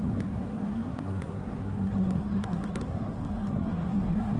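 An engine running steadily with a low hum that rises and shifts a little about two seconds in, with a few scattered sharp clicks and knocks.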